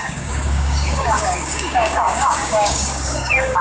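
Steady low rumble of a bus engine idling, with people's voices around it.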